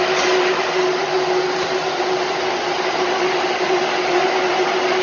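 Mini round silage baler-wrapper running: a steady, even mechanical drone with a constant hum.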